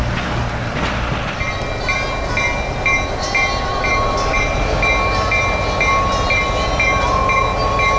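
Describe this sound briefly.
A train running past on the rails with a continuous rumble.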